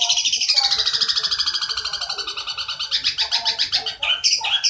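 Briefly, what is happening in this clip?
Long-tailed shrike (candet) giving a fast, rapid-fire run of repeated chattering notes in imitation of oriental dollarbird (tengkek buto) calls.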